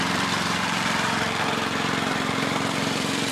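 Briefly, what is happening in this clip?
A 1960s Goodall rotary push mower's 3 HP Briggs & Stratton four-stroke engine running steadily under load while cutting grass.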